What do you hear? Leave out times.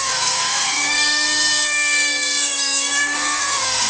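Electric hand planer running and shaving a wooden board.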